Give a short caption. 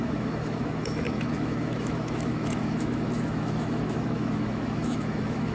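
Steady low hum in the background, with a few faint metallic clicks as bolts are set by hand into the cast-iron PTO gearbox cover.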